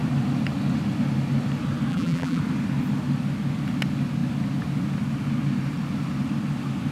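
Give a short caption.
Claas Dominator 108 combine harvester running steadily while harvesting wheat: an even, low diesel drone with no change in speed.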